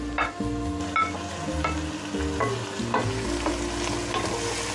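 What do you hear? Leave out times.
Sliced sausage sizzling as it fries in a pot of onions and lecsó, with a wooden spoon scraping the pot and knocking against it in a string of sharp knocks while stirring.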